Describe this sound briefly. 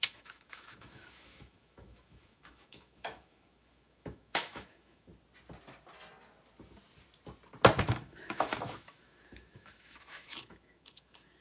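Paper sticky notes being peeled off a pad and pressed down over a thin metal cutting die on cardstock: short bursts of paper tearing and rustling with light taps, separated by quiet pauses.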